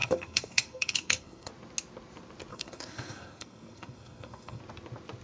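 Light clicks and taps of a small screwdriver and plastic toy parts being handled while tiny screws are worked loose, thickest in the first second and a half and then sparser, with a short scrape about three seconds in.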